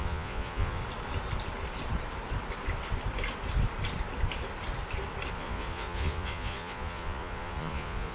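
Water poured in a steady stream from a plastic bottle into a steel bowl of lentils set to soak, with splashing and small drips. The pour breaks off about seven seconds in.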